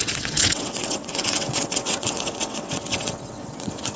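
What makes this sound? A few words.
plastic sachet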